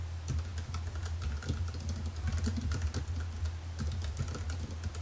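Typing on a computer keyboard: quick, irregular keystrokes as a line of code is entered, over a low steady hum.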